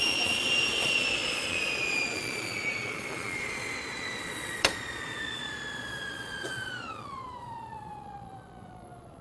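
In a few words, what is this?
table saw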